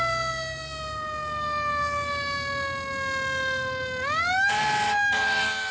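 Emergency siren wailing: its pitch sweeps up, sags slowly over several seconds, then sweeps up again about four seconds in, with a short hissing burst just after, before it fades out.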